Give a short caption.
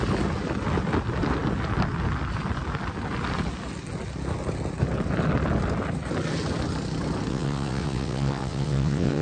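Motorcycle riding on the road, heard from the rider's seat: a constant rush of wind noise over the microphone with the engine running underneath.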